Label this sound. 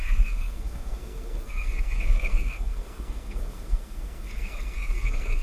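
fishing reel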